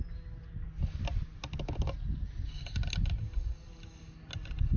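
Irregular light clicks and taps in quick little runs over a low rumble, with a louder dull knock near the end.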